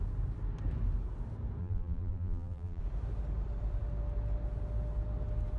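Car driving on the road, heard from inside the cabin: a steady low rumble of engine and tyre noise. A faint steady whine joins about halfway through.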